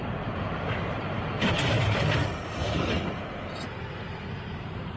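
An engine running steadily in the background, with a louder burst of noise about one and a half seconds in that lasts under a second.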